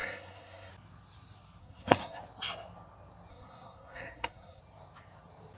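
A man's breathy exhale or sigh near the start, then a few faint clicks and rustles, with a low hum in the background.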